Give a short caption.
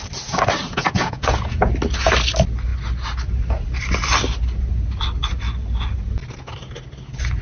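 A bone folder scraping along folded paper to sharpen the creases, with paper rustling and sliding on the table. A few sharper clicks and taps stand out among the strokes.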